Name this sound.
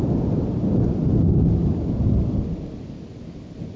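storm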